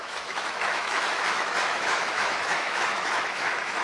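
Audience applauding, building about half a second in and thinning out near the end.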